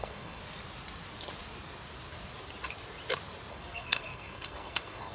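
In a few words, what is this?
bird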